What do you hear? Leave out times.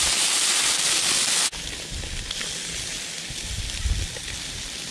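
Ribs sizzling on a charcoal grill.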